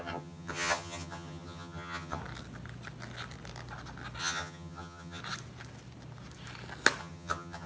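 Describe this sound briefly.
Small blind-box packaging being torn open and crinkled by hand.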